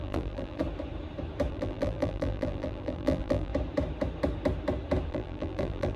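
Large jug of motor oil glugging as it is poured through a funnel into the engine's oil filler. The gulps come in a quick, even run, sparse at first and then about five a second from about one and a half seconds in, stopping just before the end.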